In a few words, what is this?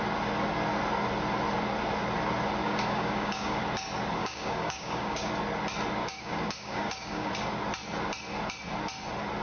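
hammer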